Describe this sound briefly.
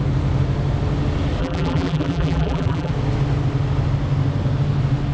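Diesel-electric freight locomotives running under power as they pass at close range, their engines making a steady, loud low drone while pulling a loaded train away.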